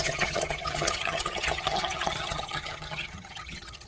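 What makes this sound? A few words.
pouring liquid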